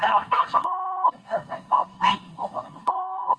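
Two censor bleeps, each a steady high beep about half a second long, blotting out profanity in a man's shouted speech through a megaphone. The first comes about half a second in, the second near the end, and the voice is cut out completely under each.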